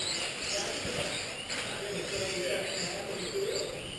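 Indistinct voices echoing in a large indoor hall, with the high whine of electric 2WD RC buggy motors rising and falling as the cars race around the track.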